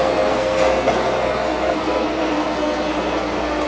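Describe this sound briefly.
Cabin noise of a Heuliez GX317 LPG city bus under way: steady engine and drivetrain running with a whine that slowly rises and falls. A few short clicks and knocks come through now and then.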